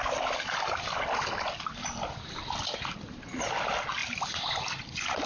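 Irregular splashing and sloshing of feet wading in shallow muddy water, with a metal pot pushed through it.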